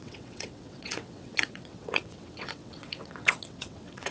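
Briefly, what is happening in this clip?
Close-up chewing and mouth sounds of someone eating soft strawberry cake and cream: many small, irregular wet clicks and smacks.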